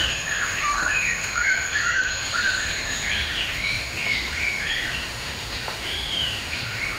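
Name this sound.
birds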